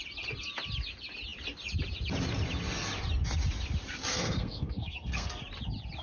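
A brood of young chicks peeping, many small calls overlapping in a dense chatter that is thickest over the first couple of seconds and thins out after, with a low rumble underneath.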